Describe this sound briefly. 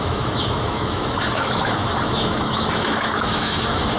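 Irregular splashing and sloshing of water at a lake's surface, in uneven bursts.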